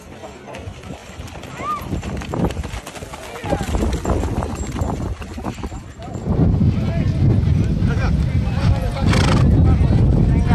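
Hooves of horses walking on a dirt track, an uneven run of clops that grows louder in the second half, with a low rumble under it.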